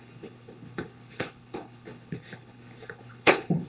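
A string of faint, irregular light clicks, about a dozen, with the loudest pair near the end.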